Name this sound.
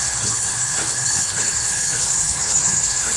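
steam locomotive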